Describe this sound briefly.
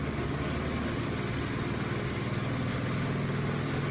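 Bolens 8 HP snowblower's single-cylinder engine running steadily on its newly fitted carburetor.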